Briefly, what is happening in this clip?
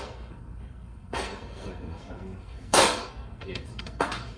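A few irregular knocks and thuds.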